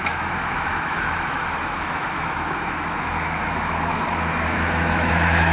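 Race-convoy cars and a motorcycle driving past one after another, with engine hum and tyre noise on the road. The sound builds to its loudest near the end as the motorcycle passes close by.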